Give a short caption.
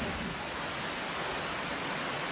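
Heavy rain pouring down in a storm, a steady even hiss.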